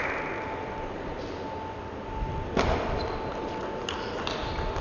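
Applause dying away, then a table tennis ball clicking off paddles and table in a short rally. The sharpest click comes a little under three seconds in, and several lighter ones follow quickly.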